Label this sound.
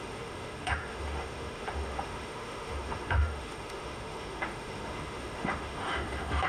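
angle grinder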